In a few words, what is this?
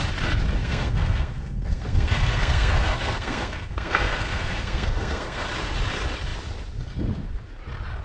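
skis on snow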